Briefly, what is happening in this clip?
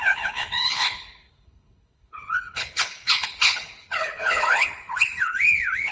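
Pet parakeet calling.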